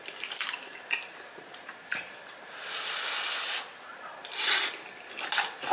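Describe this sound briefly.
Close-miked eating of cheesy baked spaghetti: wet, squishy chewing and mouth sounds broken by scattered sharp clicks.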